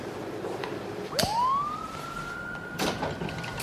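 A swing door opening: a sharp click about one and a half seconds in, then a squealing hinge that rises quickly in pitch and holds one steady note for over two seconds, with a couple of knocks near the end.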